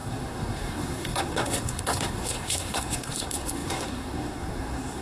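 Quick light metallic clicks and scrapes of a D-sub (VGA) cable plug being handled against the back panel of a desktop PC, lasting about three seconds from a second in.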